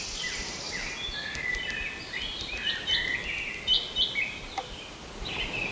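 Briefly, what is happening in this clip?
Several songbirds singing.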